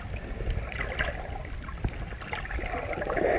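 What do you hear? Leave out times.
Muffled underwater sound through a chest-mounted GoPro housing.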